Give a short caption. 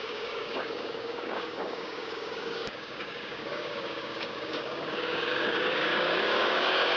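Suzuki SV650's 90-degree V-twin engine under way, running at a steady pitch.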